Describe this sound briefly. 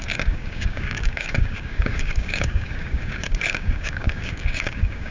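Mountain bike rolling fast over a gravel track: tyres crunching on loose stones and the bike rattling, with frequent sharp clicks and knocks as it hits bumps.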